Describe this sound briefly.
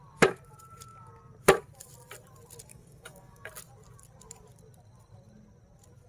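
A bundle of dried broom grass being swung overhead and beaten down onto a board, threshing the flower heads.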